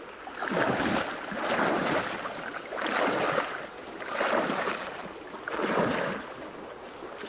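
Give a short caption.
Water splashing and swishing as a person wades through a shallow, flowing river.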